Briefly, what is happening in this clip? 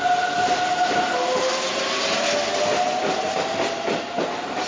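Keihan 9000-series VVVF electric train accelerating away from a platform: its inverter-driven traction motors whine in several tones that rise in pitch step by step, with wheels clacking over rail joints.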